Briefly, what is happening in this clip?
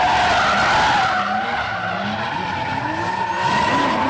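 Two BMW E30 drift cars sliding in tandem: the engines rev up and down constantly over loud, continuous tyre squeal, with the pitch of both rising and falling as the cars swing through the slides.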